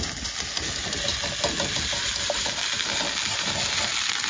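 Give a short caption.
Steaks cooking over a campfire: crackling and popping.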